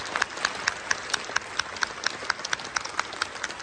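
Audience applauding, with separate hand claps coming several times a second.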